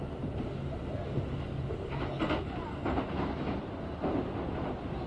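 Kintetsu electric train running, heard from inside the passenger car: a steady rumble of wheels on rails, with a few clacks over rail joints between about one and a half and four seconds in.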